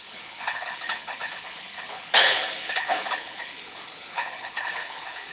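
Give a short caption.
Metal weights clinking and clanking in a gym.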